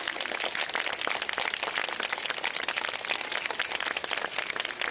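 Crowd applauding: dense, steady clapping from many hands.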